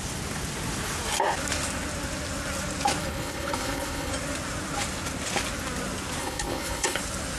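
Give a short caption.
A cleaver chopping on a wooden chopping block.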